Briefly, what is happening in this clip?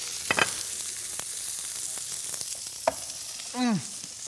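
Pieces of meat sizzling steadily in a ridged grill pan, with a few sharp clicks.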